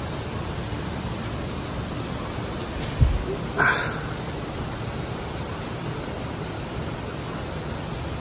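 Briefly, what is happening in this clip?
Steady high-pitched insect chorus.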